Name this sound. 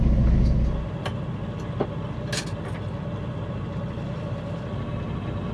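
boat engine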